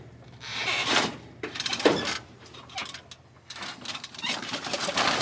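Yamaha sport quad rolling backward down aluminium loading ramps out of a pickup bed. The ramps clank and rattle in irregular bursts, with one sharp clank near the middle.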